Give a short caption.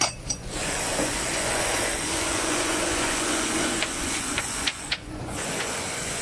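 Scattered sharp clicks and knocks of a metal rolling pin and dough scraper on a floured wooden worktable as dough is rolled and cut, over a steady hiss of stall background noise.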